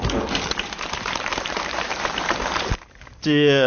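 Audience applauding: a dense, even patter of claps that cuts off suddenly about three seconds in.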